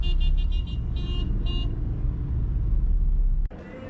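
Low, steady rumble of a taxi running in traffic, heard from inside the cabin. A high-pitched horn honks in two rapid strings of short toots within the first two seconds. The sound cuts off abruptly near the end.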